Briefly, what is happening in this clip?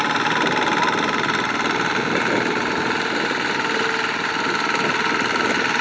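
Kubota ZT140 single-cylinder diesel engine of a two-wheel walking tractor running steadily under load, pulling a trailer of rice sacks through sticky mud with its wheels clogged.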